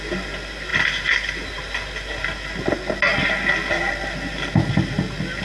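Scattered knocks, bumps and handling noises, the sharpest about three seconds in and a few low thuds near the end, with faint brief voices in the background.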